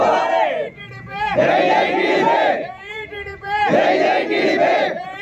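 A crowd of men chanting political slogans in call-and-response: one man shouts a line and the group shouts back in unison, about one exchange every two seconds.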